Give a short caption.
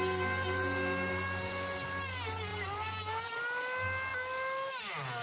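Corded electric hand planer running and cutting along a hardwood log.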